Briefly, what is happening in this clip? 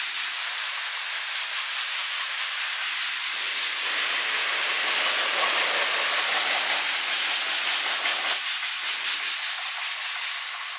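Freight train's loaded flatcars and boxcars rolling past.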